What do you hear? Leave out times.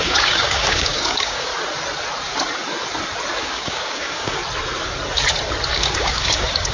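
Stream water trickling steadily over rocks.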